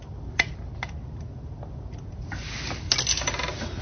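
Light clicks and metallic clinks of a Suzuki LT-Z400 water pump being handled and tried by hand, with a short scraping rattle about three seconds in.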